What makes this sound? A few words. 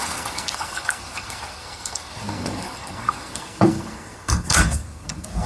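dishwasher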